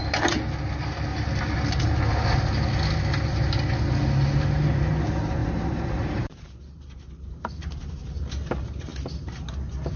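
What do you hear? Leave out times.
Scattered metallic clicks and clinks from hand work on the alternator's power-wire terminal nut.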